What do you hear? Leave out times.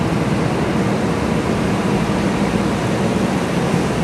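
Coach diesel engines running as the buses creep onto a ferry's enclosed car deck: a loud, steady noise with a low hum underneath.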